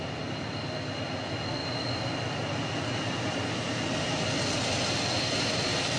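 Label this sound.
diesel locomotive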